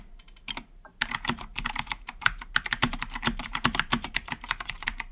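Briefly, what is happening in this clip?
Keychron K2 mechanical keyboard being typed on at a fast pace: a dense run of key clacks, with a few short breaks in the typing.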